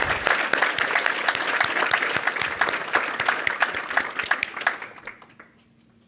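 Audience applauding: many hands clapping together, thinning out and stopping about five and a half seconds in.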